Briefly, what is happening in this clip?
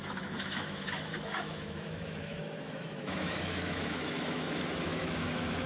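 Huina RC toy excavator at work, with a steady engine-like drone that drops away and comes back several times as the arm and bucket move.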